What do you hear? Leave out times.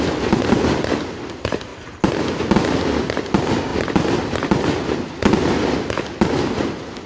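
Pangu Fireworks 'Colorful City' fireworks cake firing shot after shot in quick succession: sharp launch bangs and bursting pops over a constant crackling rush.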